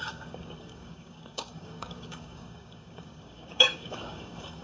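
Metal spoon clinking and scraping against a plate of fried rice, with a few sharp clinks, the loudest about three and a half seconds in, and quiet chewing between them.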